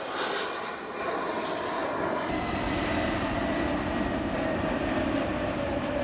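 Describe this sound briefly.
Jet airliners passing low on landing approach: a loud, steady engine noise with a whine that glides in pitch. It breaks off and changes abruptly several times.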